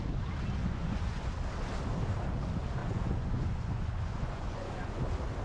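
Wind buffeting the microphone over the steady rush of river water past a moving passenger boat.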